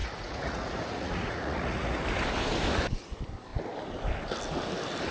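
Surf washing onto a beach, with wind rumbling on the microphone. The wash swells over the first three seconds, drops off abruptly, then builds again.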